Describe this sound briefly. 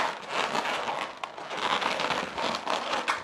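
Thin latex twisting balloons squeaking and rubbing against each other and against hands as they are twisted and fitted together: an irregular run of crinkly rubbing squeaks.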